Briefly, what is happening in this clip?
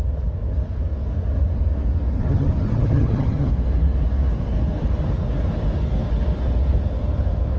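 Norfolk Southern diesel locomotive easing slowly past at close range.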